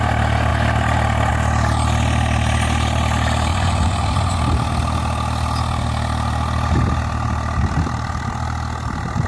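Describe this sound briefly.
Diesel tractor engine running steadily while pulling a plough through the soil, slowly growing fainter as the tractor moves away.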